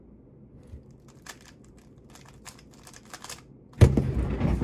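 Rapid clicking of a WR M 3x3 speedcube's layers being turned during a three-second solve. About a second after the clicking stops comes a loud thump, then a second and a half of loud rustling and knocking as the solver jumps up from the chair.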